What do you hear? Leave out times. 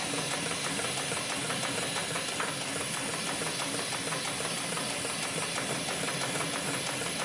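Industrial sewing machine with an automatic spiral-stitching attachment running steadily, its needle rapidly stitching through a thick stack of cotton cloth for a buffing wheel, with a steady high hiss alongside.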